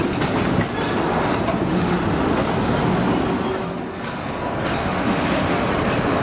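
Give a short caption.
Freight train rolling through a rail yard.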